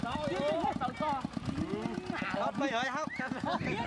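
Several people talking and calling out over one another.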